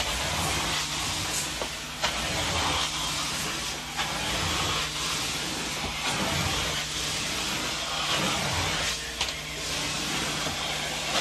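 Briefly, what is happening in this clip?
Carpet steam-cleaning (hot water extraction) machine running with a steady low hum.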